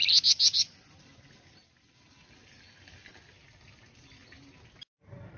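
Caged flamboyan songbird giving a fast, high chattering trill of about ten notes a second, which breaks off about half a second in.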